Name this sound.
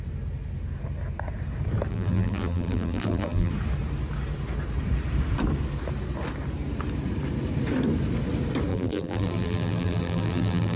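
truck engine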